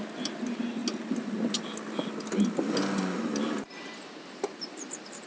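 Light scattered clicks and clinks of metal car parts being handled by hand in an engine bay, over a low steady hum; the sound drops abruptly about three and a half seconds in, leaving fainter ticks.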